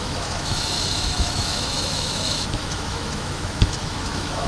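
Steady microphone hiss with a few faint clicks, typical of a computer mouse being clicked. The sharpest click comes nearly four seconds in.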